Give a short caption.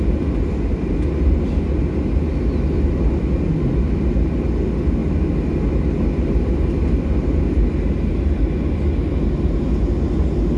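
Cabin noise of a Boeing 737 MAX 9 airliner taxiing: a steady low rumble from its CFM LEAP-1B engines at taxi power, with a faint high whine above it.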